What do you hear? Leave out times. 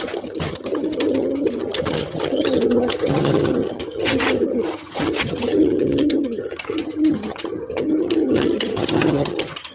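A flock of domestic highflyer pigeons cooing continuously, many birds overlapping, with scattered sharp clicks.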